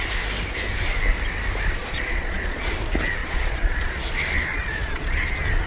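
Birds calling steadily, short wavering calls repeating one after another, over a steady low rumble.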